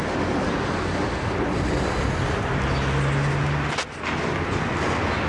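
Harley-Davidson Softail FXST's carbureted 1450 cc V-twin engine running at idle, a steady low rumble of exhaust pulses. A little past the middle it dips briefly, with two sharp clicks.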